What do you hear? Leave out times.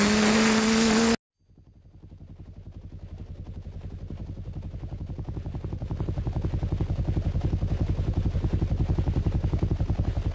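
Multirotor drone's motors and propellers buzzing steadily, heard through its own onboard camera with wind noise, the pitch wavering slightly as it manoeuvres.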